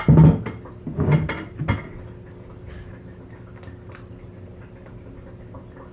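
Glass spice jars being handled: a few loud knocks and clinks in the first two seconds, then faint scattered ticks.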